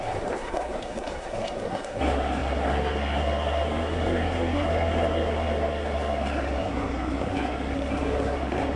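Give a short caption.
Motorcycle engine labouring up a steep, rocky off-road track.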